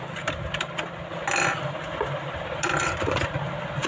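Hard plastic packaging being handled: a clear blister tray crackles briefly about one and a half seconds in, among several sharp clicks as the plastic retaining discs holding a die-cast model car are twisted off.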